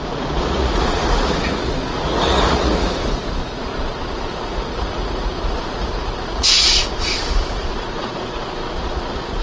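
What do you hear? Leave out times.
Heavy diesel truck running while its lowboy trailer is unloaded.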